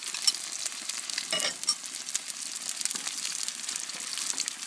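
Vegetables with freshly added pea pods sizzling and crackling in a hot paella pan on a grill, with a brief louder noise about one and a half seconds in.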